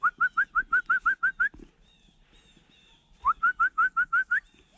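Person whistling to beagles on a rabbit hunt: two quick runs of short, rising whistled notes, about seven a second, urging the dogs on.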